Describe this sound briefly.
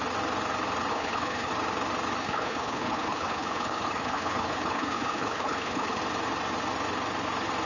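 Super 8 film projector running with a steady mechanical whirr and clatter.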